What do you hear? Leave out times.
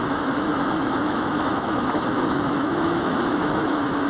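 JCB 803Plus mini excavator's diesel engine running steadily under hydraulic load as its bucket digs out the trench.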